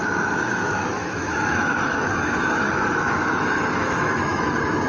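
A loud, steady mechanical noise: a wavering hum over a rushing haze, with no breaks.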